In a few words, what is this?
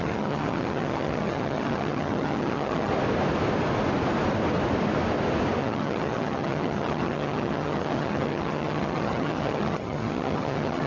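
river rapids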